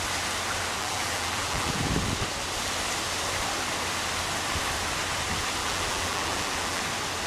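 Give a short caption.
Steady rush of an artificial waterfall pouring into a pool, with occasional short low rumbles.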